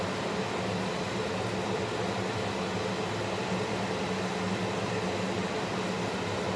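Steady whirring hum of a kitchen range-hood extractor fan running over the stove, even and unchanging.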